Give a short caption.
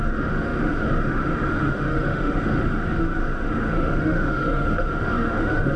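Cub Cadet LTX1050 lawn tractor's engine running steadily under load while plowing snow. A steady high whine sits over the engine's rumble.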